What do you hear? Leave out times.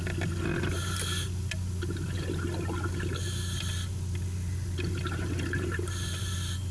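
Underwater ambience from a submerged camera: a steady low hum under faint watery noise.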